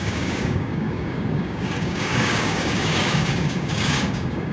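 Container freight train's flatcars rolling past: a steady rumble of wheels on the rails, with a louder rushing noise in the middle.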